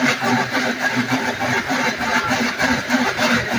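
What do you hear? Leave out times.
Dog-powered slat mill spinning under a running dog, with a steady, fast clatter of slats and rollers that goes on without a break.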